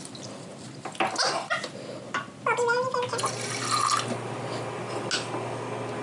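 Water poured from a small measuring cup into a stainless-steel pressure cooker, splashing for about a second a little after the middle, amid light knocks of the cup and jug. A short high-pitched call is heard just before the pour.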